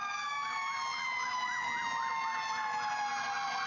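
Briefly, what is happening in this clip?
Several fire truck sirens sounding at once, slow rising and falling wails overlapping with a fast yelping warble.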